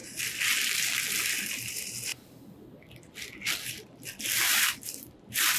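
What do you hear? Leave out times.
Plastic bubble wrap rustling and crinkling in repeated bursts as it is pulled off a pair of recurve bow limbs.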